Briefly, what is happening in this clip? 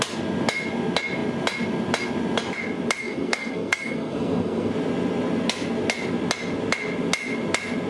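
Hand hammer striking red-hot sword steel on an anvil while forging a gladius blade: fast runs of blows with short pauses between them, the anvil ringing after many strikes. A steady low rush lies underneath.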